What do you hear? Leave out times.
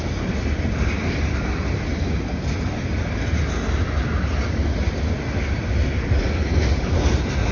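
Freight train cars rolling past: a steady rumble of steel wheels on rail from a string of tank cars and boxcars.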